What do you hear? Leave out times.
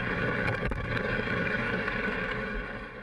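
Can-Am Spyder three-wheeler's engine running steadily as it rides.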